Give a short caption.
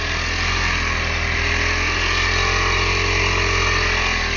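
Yamaha Grizzly 600 ATV's single-cylinder four-stroke engine running under load as it is ridden through mud, its pitch rising and falling with the throttle.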